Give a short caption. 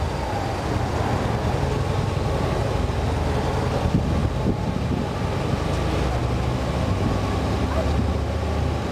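Car engine and road noise while driving slowly through town streets.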